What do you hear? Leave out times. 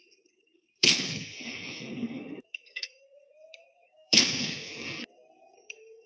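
Tank cannon shots from a mobile tank game.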